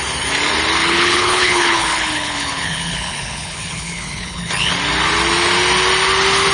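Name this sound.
electric drill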